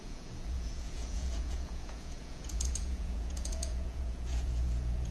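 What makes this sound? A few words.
mouse click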